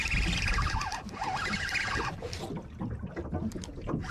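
Fishing reel being wound in as a fish is brought up from deep water: a wavering whirr for the first two seconds or so, over a low rumble.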